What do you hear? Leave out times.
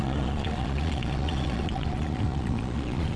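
PVC condensate drain line gurgling, with irregular small pops and trickles over the steady low hum of the running air handler. The gurgling is the sign of a clogged drain line with water backing up in the drain pan.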